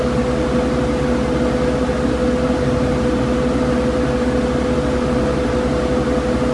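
Steady machine hum with one held tone over a low rumble, unchanging throughout.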